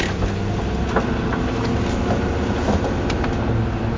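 Car cabin sound as the car drives: a steady low engine and road rumble with a few faint clicks and rattles.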